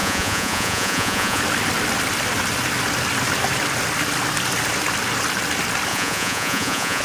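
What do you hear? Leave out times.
Steady running water, like a stream trickling, as an even, unbroken rush.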